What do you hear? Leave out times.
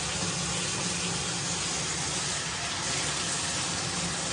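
Steady rush of water running into a bathtub.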